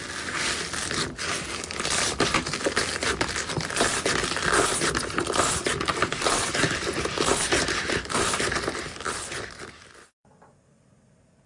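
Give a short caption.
Slime worked by hand, in short clips one after another: sticky clicks and tearing as fluffy slime is pulled apart.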